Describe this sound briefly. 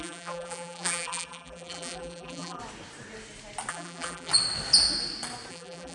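Table tennis balls clicking sharply off bats and tables in an echoing sports hall, over a background murmur of voices.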